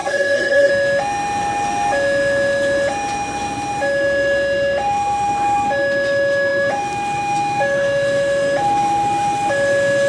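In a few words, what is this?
level crossing alarm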